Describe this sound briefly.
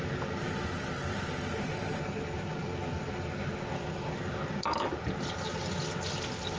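Flour-coated vegetable pieces frying in hot oil as tempura.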